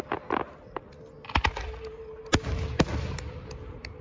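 Aerial fireworks going off: a string of sharp bangs and pops, the heaviest about one and a half seconds in, near two and a half seconds and at three seconds, each followed by a low rumbling echo.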